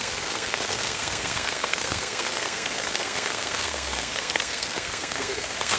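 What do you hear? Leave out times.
Steady rain falling on flooded nursery beds and their plastic mulch sheeting, with a few sharper drop ticks.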